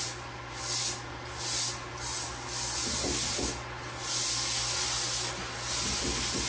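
Cloth rag rubbing over a freshly soldered copper pipe joint in repeated wiping strokes, with a couple of light knocks about three seconds in.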